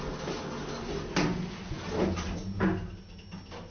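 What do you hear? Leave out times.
KONE passenger elevator.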